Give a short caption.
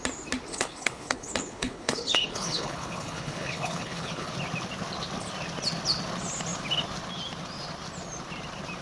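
Small birds chirping on and off.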